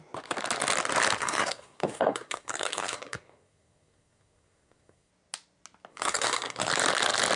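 Plastic packaging crinkling as a packaged cable is handled, in two spells with a quiet pause of about two and a half seconds between them.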